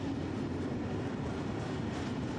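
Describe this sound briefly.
Loaded log wagons of a timber freight train rolling past at close range: a steady, loud rumble of steel wheels on rail, with runs of rapid wheel clicks over the rail joints.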